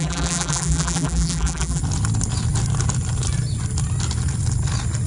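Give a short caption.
A plastic bag of suckermouth-catfish roe being squeezed and kneaded by hand, the plastic crinkling and rustling in short bursts of handling noise.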